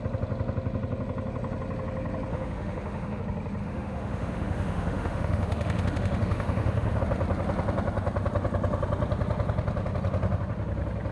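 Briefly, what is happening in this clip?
Lanz Bulldog tractors' single-cylinder two-stroke hot-bulb engines running as they drive past, a fast, even beat.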